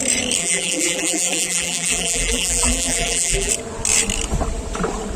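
Insects chirring in a dense, rapidly pulsing high-pitched drone that fades away about three and a half seconds in.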